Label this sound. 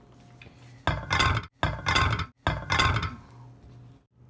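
baking dish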